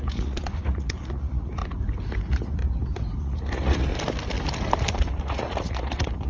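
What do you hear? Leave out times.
Light footsteps and small crunches on gritty pavement scattered with dry leaves, as a series of irregular faint clicks over a steady low rumble on the microphone.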